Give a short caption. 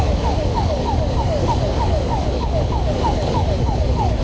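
Police car siren wailing up and down.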